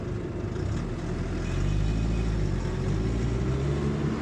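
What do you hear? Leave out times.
Diesel vehicle engines.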